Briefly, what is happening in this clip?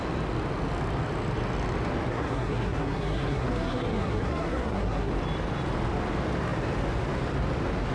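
Steady city street traffic: motorbikes and cars passing.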